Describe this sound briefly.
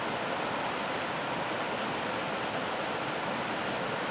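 Creek water bubbling and churning steadily where it boils up from below beside a boulder in a shallow pool, mixed with the rush of the stream.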